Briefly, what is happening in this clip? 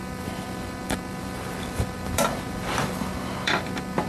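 Scattered light clicks, taps and scrapes of hand tools and small engine parts being handled.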